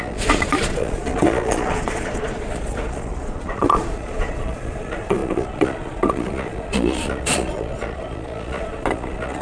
Sollefteå, Sverige - Deposit of beer cans and bottles
On the World Listening Day of 2012 - 18th july 2012. From a soundwalk in Sollefteå, Sweden. Deposit of beer cans and bottles. Coop Konsum food shop in Sollefteå. WLD
Sollefteå, Sweden, 18 July